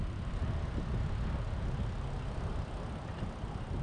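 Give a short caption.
City street traffic heard from a moving bicycle.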